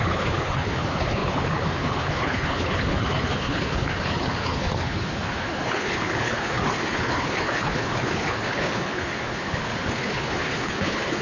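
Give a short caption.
Running water of a stream, a steady rushing.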